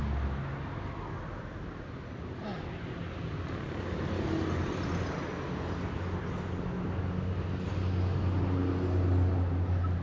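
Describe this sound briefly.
City street traffic: vehicle engines running close by.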